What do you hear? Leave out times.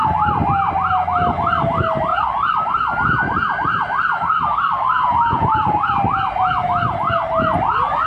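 Fire engine sirens heard from inside the cab.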